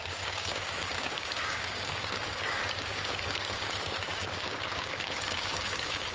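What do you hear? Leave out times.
Coated fish piece deep-frying in hot oil in a large iron karahi.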